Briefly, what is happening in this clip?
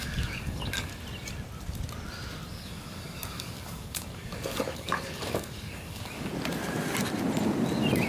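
Pieces of split firewood knocking and clattering as they are set down by hand and stacked around a small fire, with shuffling and footsteps on gravelly dirt. A handful of sharper knocks stand out.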